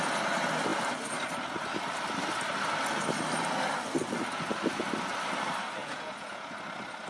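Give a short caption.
Snowplow truck working through deep snow.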